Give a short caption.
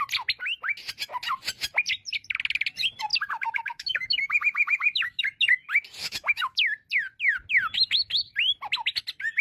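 Caged samyong songbird singing loudly and almost without pause: a fast, varied medley of whistles, chirps, rasps and mimicked calls.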